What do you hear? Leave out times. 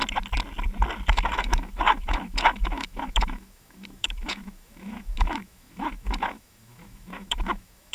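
Underwater, a rapid irregular clatter of clicks and knocks with low thumps as a hooked fish fights on the jig and jerks the line-mounted camera about.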